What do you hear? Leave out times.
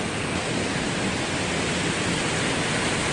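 Creek water rushing steadily over bedrock cascades and through narrow rock chutes: a constant, full rush of white water.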